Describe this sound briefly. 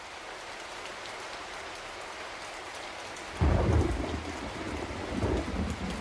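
Steady rain falling.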